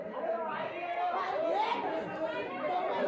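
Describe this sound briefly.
Crowd chatter: many voices talking and calling out over one another, with no single clear speaker.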